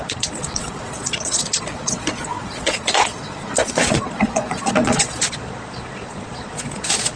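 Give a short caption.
Crispy breaded fried chicken being torn apart by hand, giving irregular crackles and small clicks, with some paper wrapper rustling.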